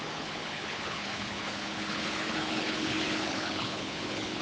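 Steady mechanical hum with a low drone, over a broad outdoor rush of noise that grows slightly louder. A brief high ringing tone comes near the end.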